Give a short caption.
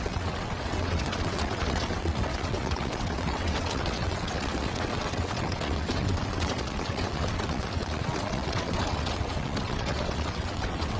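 Steady rush of water spray and splashing along a pole-and-line fishing boat's side, over a constant low rumble. Many small slaps and knocks are heard through it as fish are jerked out of the water and land on deck.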